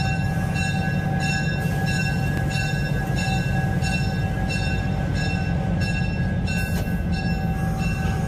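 EMD RS-1325 locomotive's 16-cylinder 567 diesel engine running with a steady heavy rumble as the locomotive moves slowly, its bell ringing about twice a second.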